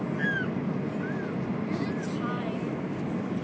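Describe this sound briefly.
Steady airliner cabin noise at cruise: the even rumble of engines and airflow heard from inside the cabin.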